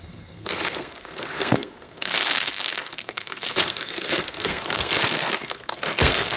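Packaging of a mailed parcel being handled and torn open: crinkling and tearing in irregular bursts, starting about half a second in, with a sharp louder rip near the end.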